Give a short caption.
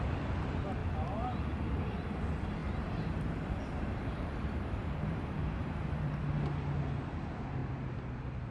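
Vehicle noise.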